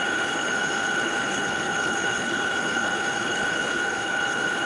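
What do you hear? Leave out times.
Cabin noise inside a CH-47J Chinook helicopter as it taxis: the steady, loud run of its turbine engines and rotor drive, with a high-pitched whine of several steady tones over a dense rumble.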